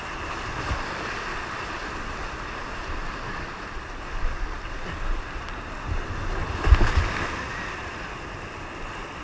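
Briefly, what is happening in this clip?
Whitewater rapid rushing and splashing around a kayak, picked up by an action camera riding on the boat's paddler, with low thumps of water and wind buffeting the microphone.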